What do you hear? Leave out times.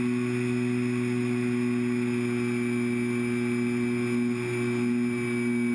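Onboard sound of a ParkZone Extra 300 RC plane's electric motor and propeller in flight: a loud, steady drone.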